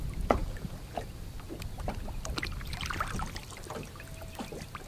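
Water splashing and dripping at the side of a bass boat as a hooked bass is lifted from the water, over a steady low rumble of wind on the microphone, with scattered small clicks and knocks.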